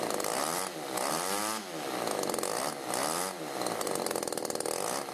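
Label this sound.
model aircraft engine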